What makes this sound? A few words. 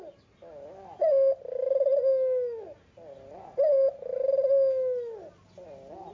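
dove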